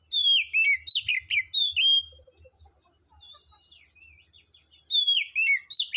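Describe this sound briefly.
Oriental magpie-robin singing.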